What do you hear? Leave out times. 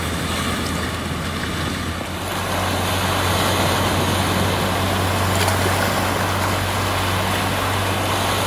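Small sea waves washing and lapping over rocks and sand, with wind.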